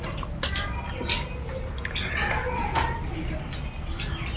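A rhesus macaque chewing chickpeas, heard as irregular small crunches and clicks.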